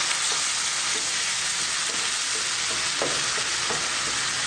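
Cauliflower florets sizzling steadily in hot oil in a nonstick pan, the hiss kept up by a little water just poured in to cook them, while a wooden spatula stirs them.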